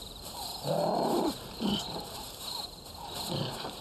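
A low animal grunt about a second in, followed by two shorter, softer grunts, with faint bird chirps in the background.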